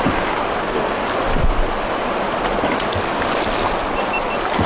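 River current rushing and washing around a drift boat as a steady, even noise, with a low thump about one and a half seconds in.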